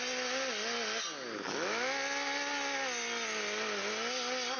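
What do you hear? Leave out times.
Small pneumatic cut-off tool with a cutting disc grinding into a sheet-steel inner rocker panel. The air motor's whine sags and recovers again and again as the disc bites, over a hiss of air.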